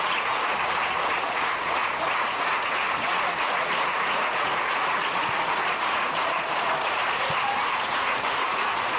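Football crowd in the stands clapping and cheering, a steady, unbroken din.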